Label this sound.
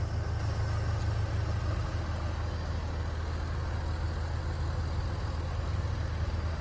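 car engine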